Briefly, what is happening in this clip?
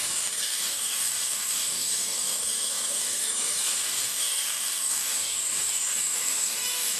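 AiResearch Garrett GTP70-9 turboshaft engine running with a loud, high turbine whine that wavers up and down in pitch.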